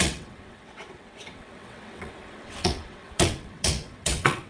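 Hand hammer striking a steel punch to drive old bushings out of a Club Car Precedent golf cart front-end part clamped in a bench vise. One hard blow at the start, a couple of light taps, then five quick hard blows about half a second apart near the end, as the bushing is knocked out.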